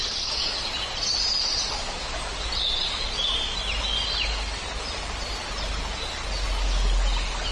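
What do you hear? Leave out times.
Rainforest ambience: a steady hiss of background noise under many short, overlapping bird calls and chirps.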